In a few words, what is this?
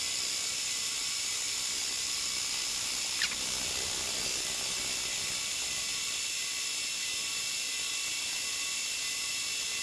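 milling machine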